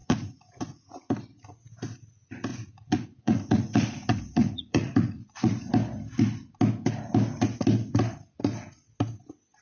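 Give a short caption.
Domestic chicks pecking: quick runs of taps and knocks on a hard plastic floor, coming in bouts with brief pauses.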